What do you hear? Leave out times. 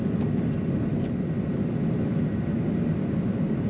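Cabin noise of a Boeing 737-800 heard from a window seat over the wing during take-off and initial climb: the steady roar of the engines and rushing air.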